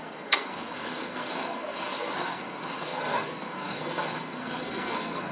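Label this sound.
stirring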